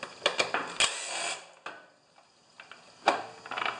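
A cordless drill-driver runs briefly, backing a screw out of the generator's control-panel cover, with small clicks of the bit and screw. Near the end come sharp knocks and clatter as the loosened cover is handled and pulled away.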